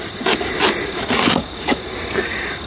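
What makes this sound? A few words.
knife cutting melon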